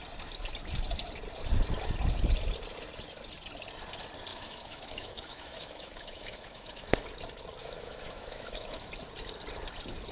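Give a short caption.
Water trickling and dripping in a small garden pond, with many small ticks over a steady hiss.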